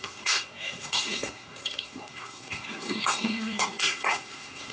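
Dishes and eating utensils clinking: a handful of sharp clinks spread out, with three close together about four seconds in.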